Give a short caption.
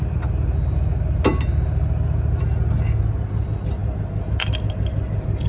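Sharp metallic clinks and scrapes as worn rear disc brake pads and their clips are pried out of the caliper bracket with a screwdriver. A handful of separate clinks sit over a steady low rumble.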